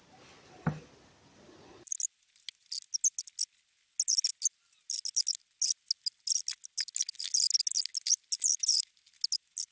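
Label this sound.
tissue paper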